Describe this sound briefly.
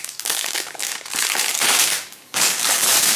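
Clear plastic packaging crinkling and crackling as it is handled.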